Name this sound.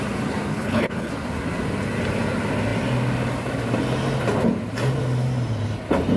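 truck engine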